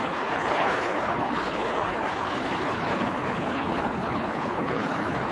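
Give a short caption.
Boeing 747-400 airliner's four Rolls-Royce RB211 turbofan engines on final approach: a rushing jet noise that grows steadily louder as the aircraft nears and passes low overhead.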